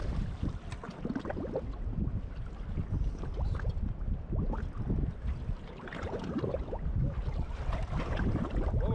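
Wind rumbling on the microphone, with choppy waves slapping against the hull of a bass boat.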